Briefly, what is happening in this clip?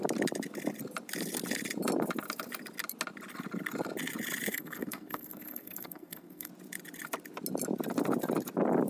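Metal tools and carburetor fittings clinking and scraping as the hoses and parts of a Honda Dio scooter's carburetor are worked loose by hand, in many short, irregular clicks.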